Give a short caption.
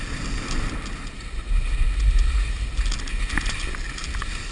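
Skis swishing and hissing through wet, rain-soaked snow on a descent, with a low rumble and scattered sharp clicks and knocks.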